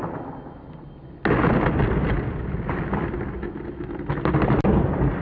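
Skateboard wheels rumbling on rough asphalt, with several sharp clacks of boards striking the ground. The rumble comes in suddenly about one and a half seconds in.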